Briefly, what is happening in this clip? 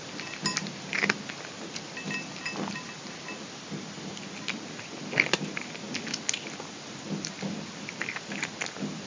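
A cat chewing and crunching dry kibble in irregular bites, with occasional light clinks against a ceramic dish.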